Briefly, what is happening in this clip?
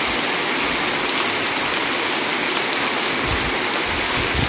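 Steady rain falling and pattering on surfaces, a continuous hiss with fine drop ticks.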